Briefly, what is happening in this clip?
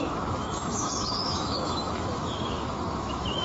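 A small songbird singing short, high, twittering phrases several times, over steady outdoor background noise.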